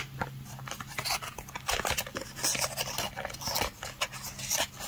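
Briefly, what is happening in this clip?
A small cardboard box and its paper insert being opened and handled by hand: crinkling and rustling with many sharp clicks and taps.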